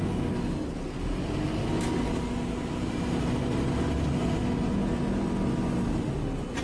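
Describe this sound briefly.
Scania OmniCity double-decker bus heard from inside the lower deck.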